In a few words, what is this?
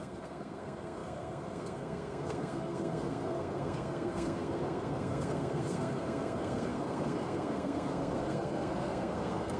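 freight train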